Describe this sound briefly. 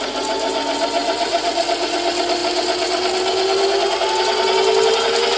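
Metal Master MMD-20LV drill-milling machine running, its gearbox and spindle whining steadily and rising in pitch and getting louder as it speeds up. The gears have just been greased after being found dry.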